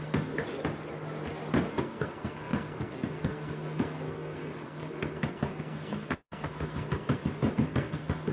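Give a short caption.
Hands patting and pressing soft doughnut dough on a floured countertop.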